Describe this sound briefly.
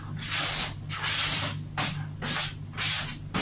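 Finely chopped onion being scraped off a flexible plastic cutting board into a frying pan: about ten short rasping strokes in quick succession.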